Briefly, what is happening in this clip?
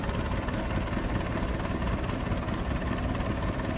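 Two diesel tractors, an Escort 335 and a Hindustan, running steadily together as they pull against each other.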